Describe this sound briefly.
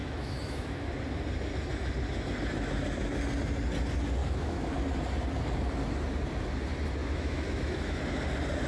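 Freight train of autorack cars rolling past at speed: a steady rumble of steel wheels on rail.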